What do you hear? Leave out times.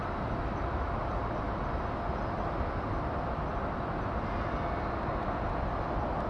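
Steady shipyard background noise.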